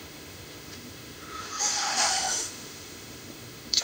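A faint sip of coffee from a mug, a soft slurp lasting about a second, two seconds in; otherwise near silence.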